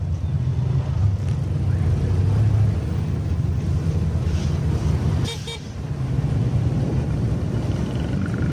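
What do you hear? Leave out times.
Motorcycle engine running while riding through traffic.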